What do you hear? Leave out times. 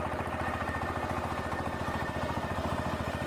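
Single-cylinder diesel engine of a two-wheel power tiller running steadily as the machine works across a field.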